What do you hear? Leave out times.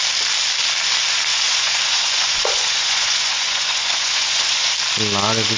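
Fern fiddleheads frying in hot oil in a nonstick pan, a steady sizzle as they are stirred.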